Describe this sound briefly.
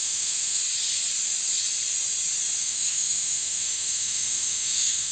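Pressure cooker venting steam in a loud, steady hiss as its whistle weight is held up with a ladle, releasing the built-up pressure after cooking.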